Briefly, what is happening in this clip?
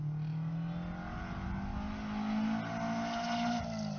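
Historic rally car's engine accelerating hard past the spectators.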